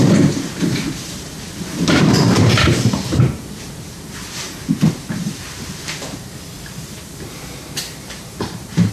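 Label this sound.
handling noise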